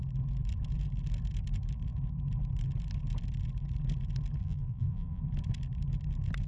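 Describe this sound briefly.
Wind buffeting the microphone of a bicycle-mounted camera at riding speed, a steady low rumble mixed with tyre and road noise, with scattered short clicks and knocks.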